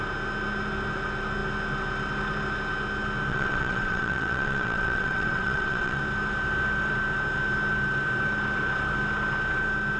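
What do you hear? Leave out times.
McDonnell Douglas MD500C helicopter's turbine engine and rotor running steadily in a low hover, heard from inside the cockpit: a constant high whine over a steady rotor drone.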